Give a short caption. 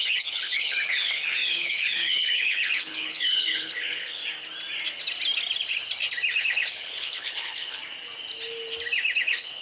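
Birdsong from several birds: bursts of quick chirps and trills over a steady high-pitched background hum.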